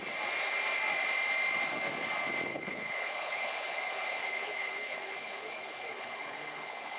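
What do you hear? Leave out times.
British Airways Airbus A319 taxiing, its jet engines running at low thrust with a steady high whine over a rushing hiss.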